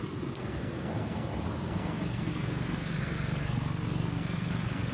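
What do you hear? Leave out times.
Motor vehicle running nearby.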